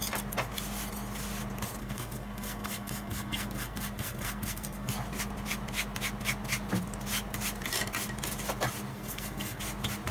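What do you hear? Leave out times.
Metal spatulas scraping and smoothing a soft ice cream mixture across a frozen steel cold plate, spreading it into a thin sheet.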